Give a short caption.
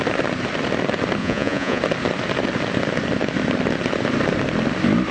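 Heavy rain falling steadily, a dense crackling hiss.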